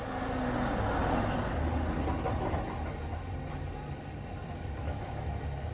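FM car radio tuned to a weak, distant station on 92.7 MHz: a steady rush of reception noise with faint program audio beneath, swelling from about a half to two and a half seconds in.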